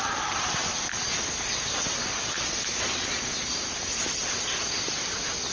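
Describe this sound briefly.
Forest ambience: a steady high-pitched insect chorus.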